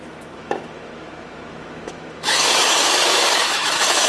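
Cordless drill starting about two and a half seconds in and running steadily at speed, boring a hole through a coilover's black top mount part. A single light click comes earlier.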